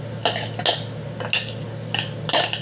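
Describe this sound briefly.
Irregular clicks, knocks and scrapes of a utensil against a clear plastic food-chopper bowl as chopped chilies are scraped out of it, over a low steady hum.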